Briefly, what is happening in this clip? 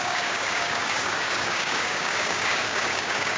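A large audience applauding steadily and evenly, a dense wash of clapping.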